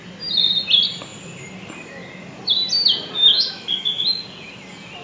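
Male narcissus flycatcher singing clear whistled notes that step up and down in pitch. There is a short phrase about half a second in, then a longer one of several notes from about two and a half seconds in.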